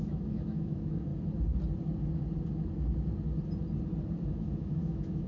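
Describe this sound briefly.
Airbus A320 taxiing after landing, heard from inside the passenger cabin: a steady low rumble of the engines at taxi idle and the wheels, with a low hum.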